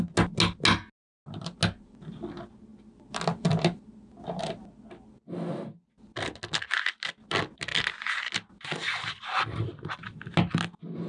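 Small metal magnetic balls clicking as they snap together. About five sharp clicks come in quick succession at the start. Scattered clicks and a rattling, scraping clatter follow as the slab of balls is pressed and handled.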